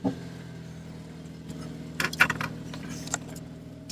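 Car engine running at low revs inside the cabin, a steady low hum that comes up a moment in, with a few short clicks and rattles about two seconds in.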